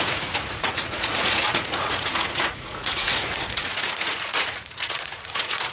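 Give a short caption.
Clear cellophane and plastic wrapping crinkling and rustling as a flower bouquet is unwrapped and handled, in irregular bursts.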